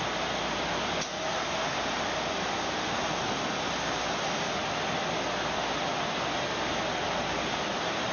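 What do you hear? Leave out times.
Steady loud machinery din of a running can depalletizer and production line.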